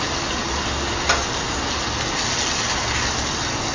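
Ginger, garlic and onion paste with pandan leaves sizzling steadily in margarine and oil in a clay pot over a gas flame as it is stirred with a spatula, with one light click a little over a second in.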